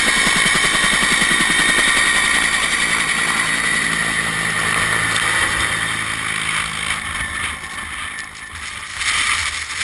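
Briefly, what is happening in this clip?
A helicopter running at close range: a steady turbine whine over rapid rotor chop and rushing wind.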